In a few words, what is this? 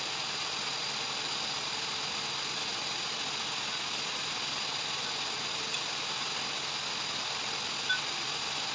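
machinery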